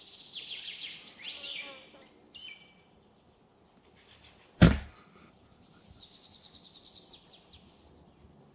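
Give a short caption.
Small birds chirping and trilling.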